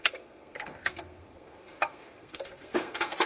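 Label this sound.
torque wrench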